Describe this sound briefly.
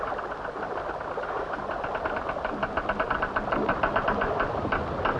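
Pontoon winch machinery running.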